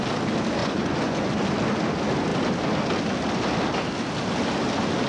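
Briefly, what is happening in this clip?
A load of sugar beets pouring out of a tipping truck's raised body onto a concrete chute, a steady rushing rumble.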